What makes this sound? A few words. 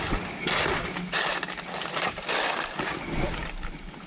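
footsteps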